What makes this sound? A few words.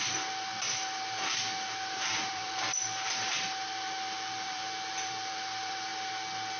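MIG welder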